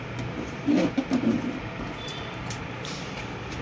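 Plastic PVC cards being handled and slid across the printer's plastic top, with a few light clicks and a short cluster of handling noise about a second in, over a faint steady low hum.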